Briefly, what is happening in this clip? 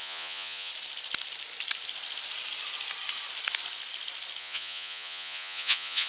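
Steady hiss with many irregular clicks and taps from a handheld camera jostled and rubbed as its holder runs.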